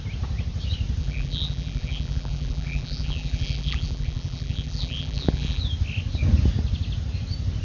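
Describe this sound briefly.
Many small birds chirping, short high calls scattered throughout over a steady low rumble.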